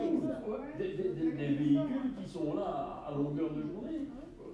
Seraing, Belgique - Police school
A time between two courses, policemen are talking about their job.
Seraing, Belgium, 24 November 2015, 12:30